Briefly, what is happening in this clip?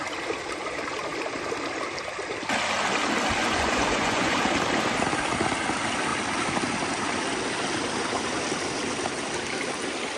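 Steady rushing of running water, such as a creek or stream.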